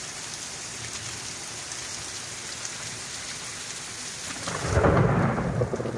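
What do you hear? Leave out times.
Heavy rain pouring steadily.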